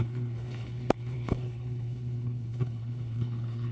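A steady low hum, with two sharp clicks about a second and one and a half seconds in.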